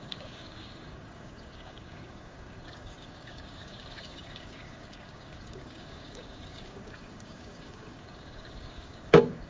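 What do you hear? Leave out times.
Mostly near silence with a faint outdoor background, as a drink is handled at a wooden table.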